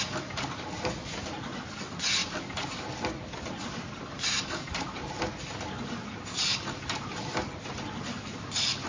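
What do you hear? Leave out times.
Automatic double-sided wire crimping machine running its cycle: a steady mechanical din.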